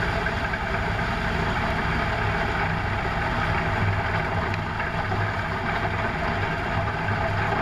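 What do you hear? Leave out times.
Dirt late model race car's engine running on the track, heard from inside the cockpit through the in-car camera, with a steady, even note.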